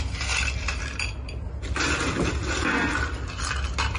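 Small ice cubes rattling and clinking as they are scooped and tipped into a glass, with the loudest clink about three seconds in.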